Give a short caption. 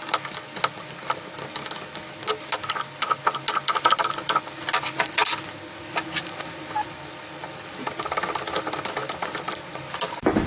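Small screwdriver turning screws into a plastic drill housing: a run of light metallic clicks and ticks.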